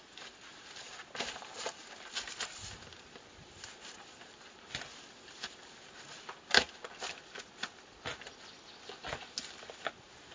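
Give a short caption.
Shovel chopping and scraping into sod and soil, a series of irregular sharp strikes.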